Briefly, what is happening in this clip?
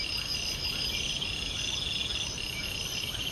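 Insects calling in a shrill, steady chorus.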